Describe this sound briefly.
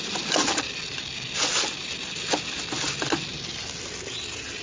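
Dry sticks cracking and crunching as they are pushed into a small wood fire.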